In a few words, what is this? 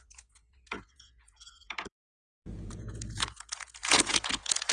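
slime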